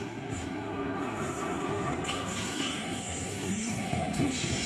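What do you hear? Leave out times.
WDP4D diesel-electric locomotive, with its EMD 710-series two-stroke diesel engine, hauling passenger coaches as it approaches and passes.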